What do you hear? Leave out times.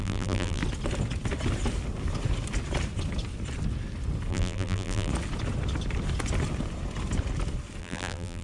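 Wind rushing over the microphone and mountain-bike tyres rumbling over a dirt trail, with steady rattling and knocks from the bike over bumps.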